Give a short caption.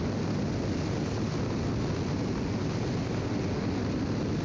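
Light propeller aircraft in flight: a steady engine-and-propeller drone mixed with a strong rush of slipstream wind over a wing-mounted camera, unchanging throughout.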